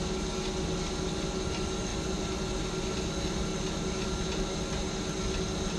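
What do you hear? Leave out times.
Steady drone of running HVAC machinery, with several steady tones over a dense rumble.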